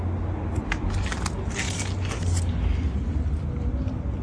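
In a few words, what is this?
rustling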